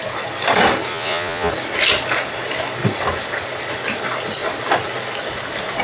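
Cooking pan sounds as fried dal badi are added to the curry and stirred in: one sharp knock of a utensil against the pan about half a second in, then a few light clicks and taps.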